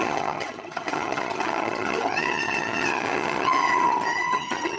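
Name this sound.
toy lawn mower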